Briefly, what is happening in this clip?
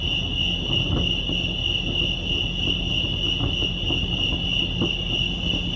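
Crickets chirping in a steady, unbroken high-pitched trill, with a faint low rumble beneath.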